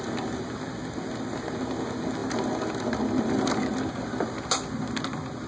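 Steady thunderstorm rain with scattered close drops ticking; one sharper tick comes about four and a half seconds in.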